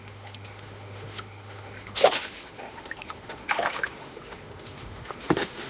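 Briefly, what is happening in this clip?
Water sounds.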